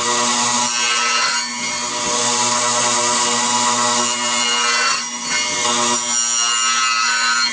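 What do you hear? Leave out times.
Craftsman 10-inch radial arm saw running and cutting through a scrap-wood board. A steady motor hum sits under a loud, high cutting noise that rises and falls as the blade is pulled through the wood.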